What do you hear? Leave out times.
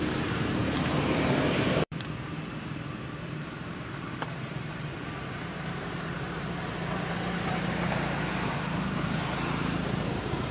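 Steady outdoor background noise with a low hum underneath.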